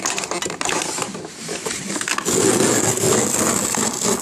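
Cardboard box flaps and a plastic clamshell tray crackling and rustling as a CPU cooler is worked out of its packaging, with a denser sliding rustle in the second half and one sharp snap near the end.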